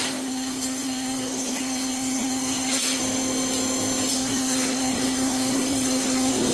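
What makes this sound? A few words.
blower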